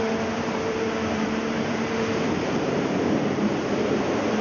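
Water rushing and churning in a boat ride's flume channel, with a steady low hum in the first half that fades out about halfway; the rushing grows a little louder after that as the boat nears the churning water at the lift.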